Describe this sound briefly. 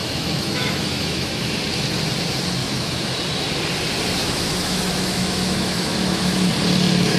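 Street traffic on a wet road: motorbikes and cars passing steadily, with tyre hiss.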